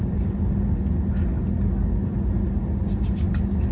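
Low steady hum of a car cabin, with a few faint clicks near the end as a lidded paper coffee cup is handled and sipped.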